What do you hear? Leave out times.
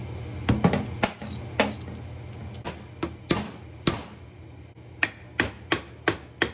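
Hammer tapping repeatedly on a Yanmar 1500 tractor's front-axle portal housing, working its cover loose.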